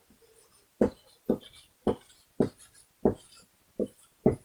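Felt-tip marker writing on a whiteboard: about seven short, faint strokes, beginning about a second in, as letters are drawn.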